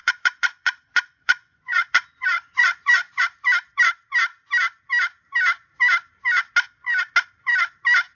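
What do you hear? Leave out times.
Chestnut double-slate turkey pot call played with a wooden striker. It starts with a few sharp clucks.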